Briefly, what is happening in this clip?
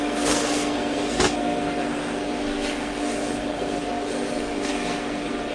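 A small motor hums steadily. Cloth is handled over it.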